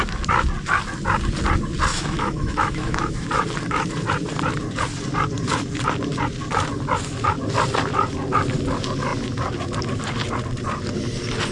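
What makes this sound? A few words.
dog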